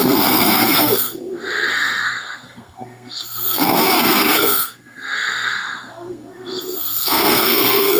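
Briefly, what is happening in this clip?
A young woman snoring in her sleep, close up.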